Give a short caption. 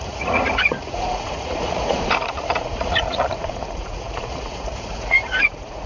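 Wind buffeting the microphone and water rushing past the hull of a sailboat under way, a steady rushing noise.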